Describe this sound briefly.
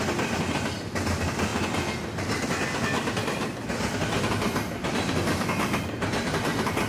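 Double-stack intermodal freight train passing at speed, its steel wheels clacking over the track in a steady repeating rhythm.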